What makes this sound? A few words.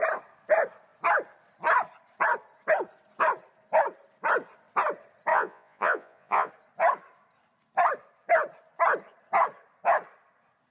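dog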